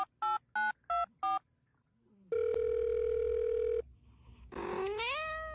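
Touch-tone phone keypad beeps, five quick tones in the first second and a half, timed to a finger poking a cat's nose. Then one steady beep lasting about a second and a half, and about a second later a cat's meow that rises in pitch and levels off.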